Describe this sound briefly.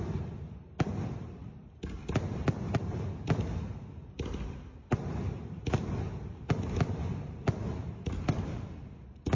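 Mortar-fired salute shells going off in a barrage: sharp bangs one after another, each echoing away.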